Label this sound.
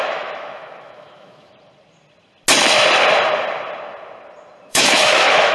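rifle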